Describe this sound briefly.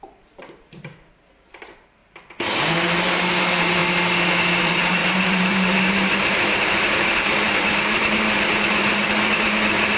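Electric mixer-grinder with a stainless-steel jar grinding soaked rice and dal into a fine dosa batter.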